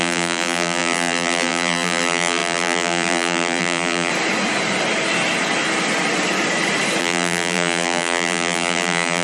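Polystyrene foam sheet production machinery running: a steady, even mechanical whir with a few faint steady tones in it.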